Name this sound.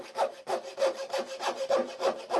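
coping saw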